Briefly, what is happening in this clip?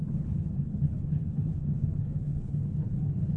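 Pesa Foxtrot tram running along the track, heard from inside the passenger cabin: a steady low rumble of wheels on rails and the running gear that holds even throughout.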